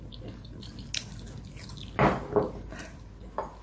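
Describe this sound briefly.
Small handling noises on a kitchen counter.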